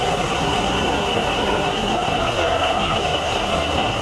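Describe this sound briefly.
Go-kart engine running flat out on track, heard from onboard the kart. Its pitch rises and falls repeatedly as it accelerates out of corners and slows into them.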